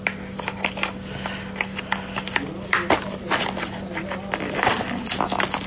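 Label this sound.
shrink wrap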